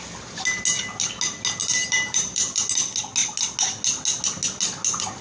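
A utensil clicking against a bowl as a thickening aloe vera gel mixture is stirred by hand, at about four or five clicks a second after a brief pause at the start. The mixture is close to setting into a gel.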